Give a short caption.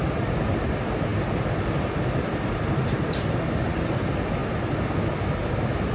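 Steady low running noise heard inside an R211S subway car.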